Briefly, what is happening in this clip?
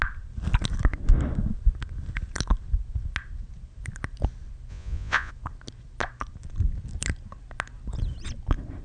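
Wet kissing and lip-smacking sounds made right against a microphone, ASMR-style: many sharp, irregular clicks and smooches over a low rumble.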